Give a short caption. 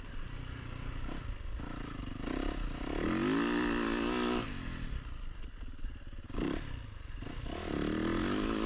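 Dirt bike engine being ridden, revving up and easing off again and again.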